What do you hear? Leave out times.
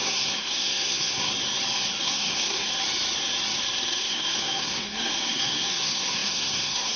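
Makita power drill turning a spade bit through a wooden board.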